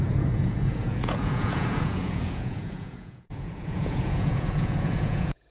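Road noise inside a moving car's cabin: a steady low rumble with a rushing hiss over it. It breaks off for a moment about halfway through, then cuts off abruptly near the end.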